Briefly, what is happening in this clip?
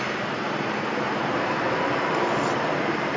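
A metal spoon and chopsticks clinking and scraping against a ceramic rice bowl.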